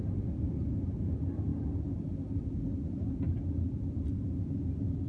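Jet airliner cabin noise during the climb after takeoff: the steady low rumble of the engines and the air rushing past the fuselage, heard from a window seat.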